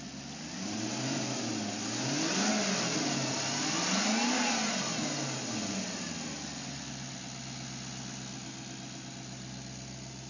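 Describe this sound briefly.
2013 Maserati GranCabrio's 4.7-litre V8 running just after starting, in an engine test that it passed.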